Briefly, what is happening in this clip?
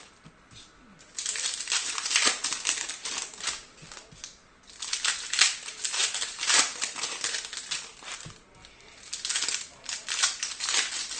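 Foil wrappers of trading-card packs crinkling in repeated bursts as the packs are torn open and handled.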